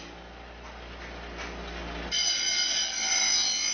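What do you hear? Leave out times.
Steel mower blade being ground on a bench grinder to sharpen its cutting edge.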